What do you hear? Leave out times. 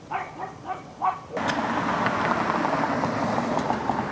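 A dog barking repeatedly in short, uneven runs of barks.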